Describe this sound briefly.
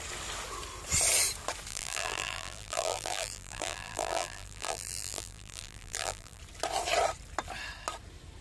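Metal spatula stirring and scraping thick meat curry frying in an aluminium pot.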